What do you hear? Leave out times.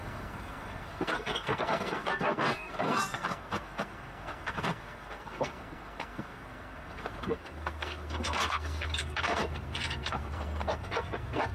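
Steel workshop clamps and heavy steel angle being handled and tightened: a string of metallic clinks, clanks and taps.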